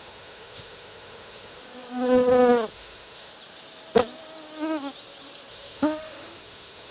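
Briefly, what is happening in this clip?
Flying insects buzzing close past the microphone again and again.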